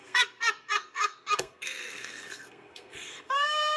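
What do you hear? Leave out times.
A woman laughing hard.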